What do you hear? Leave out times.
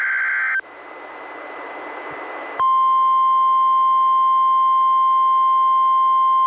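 NOAA Weather Radio EAS alert over a weather radio.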